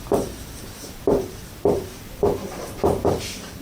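Marker pen writing on a whiteboard: quiet, short, sharp taps and strokes, about seven in four seconds, as a word is written letter by letter.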